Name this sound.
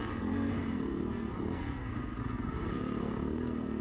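motorcycle engine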